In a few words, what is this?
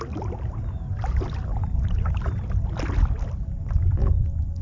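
kayak paddle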